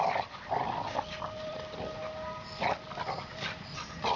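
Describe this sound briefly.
Two yellow Labrador retrievers play-fighting, growling in irregular short bursts as they wrestle and mouth each other.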